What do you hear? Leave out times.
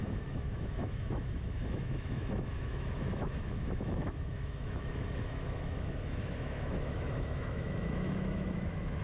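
Motorbike engine running with wind and road noise as it rides along.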